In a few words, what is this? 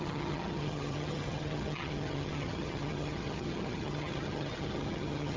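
bus engine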